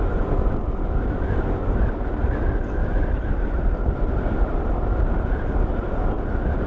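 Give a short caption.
A motorcycle running steadily at road speed, its engine under a constant heavy rush of wind on the microphone.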